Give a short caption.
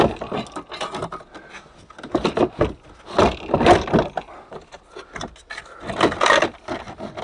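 Hard plastic parts of a Fiat 500's dashboard being handled and pulled loose by hand.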